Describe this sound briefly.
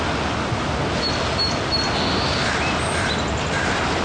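Steady wash of small waves on the shore.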